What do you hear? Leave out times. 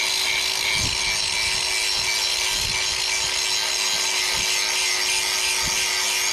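Angle grinder touching up the cutting edge of a steel lawn mower blade: the motor runs at a steady pitch under a hissing grind of the disc on the steel.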